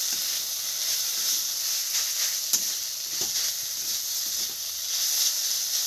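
Shredded beetroot, cabbage and onion sizzling steadily in hot oil in a kadhai while a spatula stirs them, with light scrapes against the pan.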